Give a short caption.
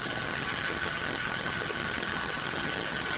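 Lagatuns cordless impact wrench hammering without a break against a bolt that is not turning.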